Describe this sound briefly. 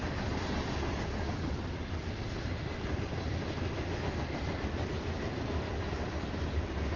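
Norfolk Southern diesel freight train passing close by.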